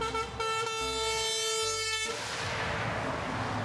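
Truck air horn with several tones at once: a couple of short toots, then a steady blast that cuts off about two seconds in. After it comes the rush of a heavy truck's engine and tyres going past.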